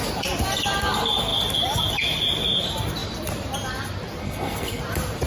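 Dodgeballs bouncing on an outdoor hard court: scattered single thuds, the sharpest about one and a half seconds in, among children's voices. A shrill steady tone runs for about a second and a half near the middle.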